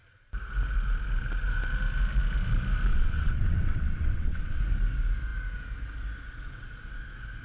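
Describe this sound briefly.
Touring motorcycle being ridden, its engine noise mixed with heavy wind rush on the bike-mounted camera's microphone.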